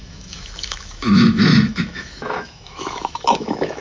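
A man gulping down a drink from a glass: wet swallowing and slurping noises in uneven bursts, with a sharp wet click about three and a half seconds in.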